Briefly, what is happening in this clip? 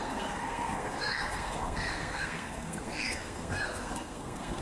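Birds calling outdoors.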